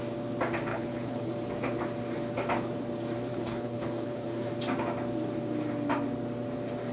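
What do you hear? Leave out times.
LG WT4801CW high-efficiency top-load washing machine spinning its drum.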